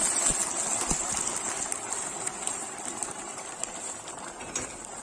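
A steel pot of rice for pilaf bubbling and hissing as just-added hot water boils up over the oil-toasted rice, the hiss fading steadily. A few low knocks come in the first second or so.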